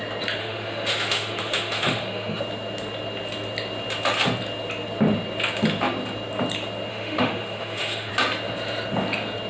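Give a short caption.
Eating by hand from a stainless steel plate: wet mouth and finger-licking smacks and fingers working food on the steel plate, heard as scattered short clicks over a steady low hum.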